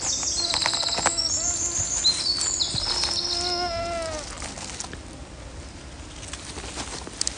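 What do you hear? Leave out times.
A fly buzzing close by.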